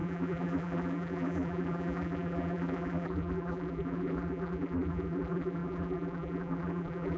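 Cabin noise of a CRJ700 regional jet in flight: a steady low rumble of engines and airflow, with no distinct events.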